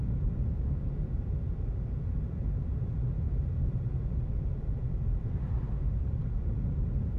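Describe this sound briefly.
Steady low rumble of engine and tyre noise inside a moving car's cabin, picked up by a 1985 consumer camcorder's microphone.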